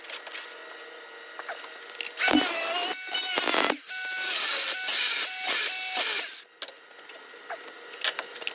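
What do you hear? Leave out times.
Angle grinder grinding welded steel blocks clamped in a vise.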